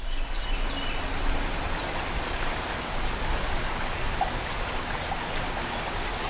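Steady rushing of flowing river water, with a few faint high chirps near the end.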